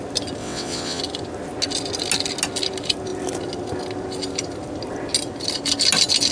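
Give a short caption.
A nylock nut being run onto a new lower ball joint's stud with a hand tool.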